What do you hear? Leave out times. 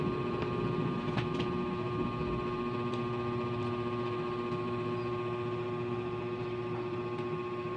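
A steady electrical hum, with a few faint clicks from chewing food.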